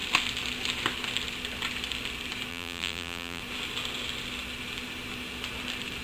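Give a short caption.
Tilapia sizzling on a George Foreman contact grill.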